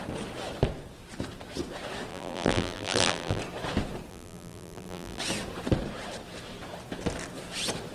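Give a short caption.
Two grapplers' bodies, shoes and gloves moving on padded foam mats: irregular scuffs, shuffling steps and dull thuds.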